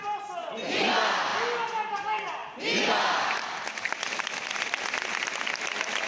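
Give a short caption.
A large crowd applauding steadily.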